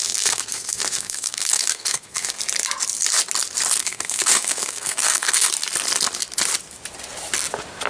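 Crinkling and tearing of a hockey card pack wrapper as the pack is pulled from the box and ripped open. The rapid crackling quietens about six and a half seconds in.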